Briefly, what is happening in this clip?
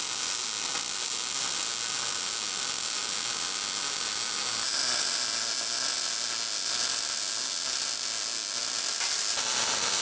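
MIG welder arc crackling and sizzling continuously as a long weld is run on steel tubing of the Lincoln Electric 210MP. The shielding-gas bottle has run empty, so the weld is being made without gas and comes out porous.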